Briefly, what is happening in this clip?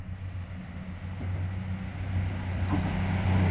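KiHa 75 diesel railcar approaching along the platform.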